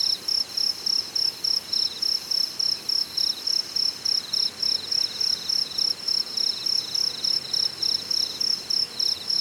田份橋, 桃米巷, 埔里鎮 - Insects sounds
In the fields, Insects sounds
Zoom H2n MS+XY
Nantou County, Puli Township, 水上巷, 18 April 2016, ~19:00